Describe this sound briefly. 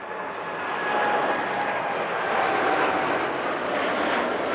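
Jet airliner's engines passing low overhead.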